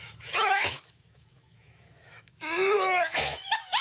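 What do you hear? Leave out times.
Spaniel sneezing several times in short, sharp bursts while being rubbed.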